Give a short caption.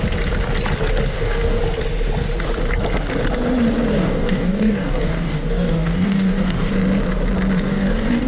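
Qiewa Qpower electric scooter riding over a dirt track: a steady rumble of the tyres and air rushing past, under a steady electric motor whine.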